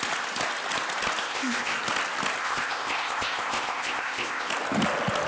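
Large audience applauding: many hands clapping in a dense, steady patter. A low sound comes in near the end.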